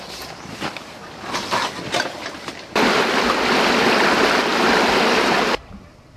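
Knocks and rustling as a canvas bag and gear are handled. About two and a half seconds in, a small stream running over rocks takes over, loud and steady, and it cuts off suddenly about three seconds later.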